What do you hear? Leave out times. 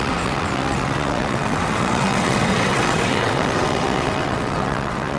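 Street traffic.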